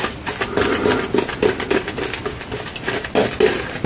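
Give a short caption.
Shaving brush working shaving-cream lather over the face and neck, a faint wet crackling made of many small irregular clicks, in spells with brief pauses.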